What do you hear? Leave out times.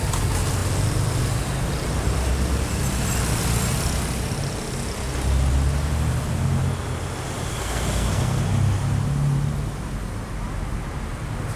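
City street traffic at an intersection: car and motorcycle engines running steadily, with vehicles moving off and passing close by.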